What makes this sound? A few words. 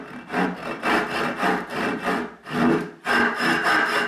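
dovetail saw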